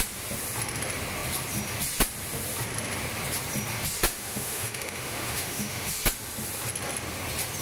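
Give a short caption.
Six-cavity fully electric PET blow moulding machine running in production.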